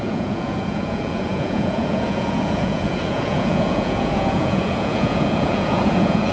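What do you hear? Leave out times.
London Underground 1992 stock Central line train pulling away past the platform.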